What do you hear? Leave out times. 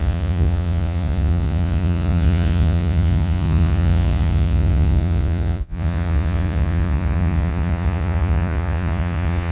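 Truck engine running steadily, with street traffic around it.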